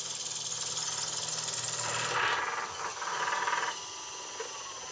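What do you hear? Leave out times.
A few clicks and knocks of a lathe chuck being tightened with its chuck key.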